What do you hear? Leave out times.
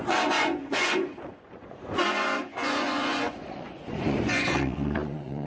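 Passing Volvo FH trucks sounding their horns in about six blasts, some short and some longer, over the low rumble of a diesel running through an open straight-pipe exhaust.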